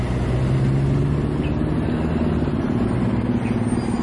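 A motor engine running nearby with a steady low hum, its pitch shifting slightly about halfway through.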